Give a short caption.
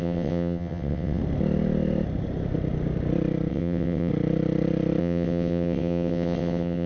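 Enduro dirt bike's engine running hard under throttle, heard from on the bike, its pitch holding for long pulls and dipping briefly half a dozen times. Sharp knocks from the bike over the bumpy track come through now and then.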